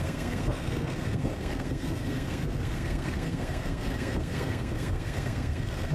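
Steady low rumble of a tram car running, heard from inside the carriage, with a faint steady high whine over it.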